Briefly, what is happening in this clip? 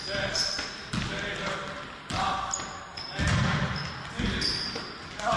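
Basketball repeatedly tipped against the backboard and bouncing on the hall floor, with short high sneaker squeaks on the court and players' voices, all echoing in a large sports hall.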